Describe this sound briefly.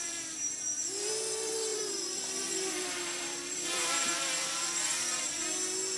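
A small 280mm racing quadcopter's brushless motors and oversized propellers buzzing in flight, the pitch and loudness rising and falling as the throttle changes, over a steady high whine.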